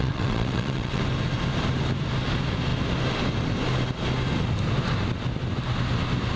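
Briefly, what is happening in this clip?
Kawasaki Z motorcycle's engine running under way.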